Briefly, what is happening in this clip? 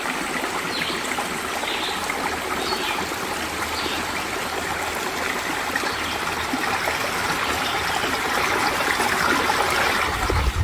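Small rocky woodland brook trickling over stones.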